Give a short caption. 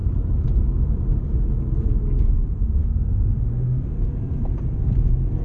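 BMW E36 3 Series engine under hard acceleration, heard inside the stripped cabin.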